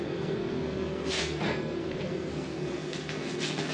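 Mobile phone on speaker ringing out after dialling, a steady ringback tone, with two sharp clicks about one and a half seconds in and light clicks near the end.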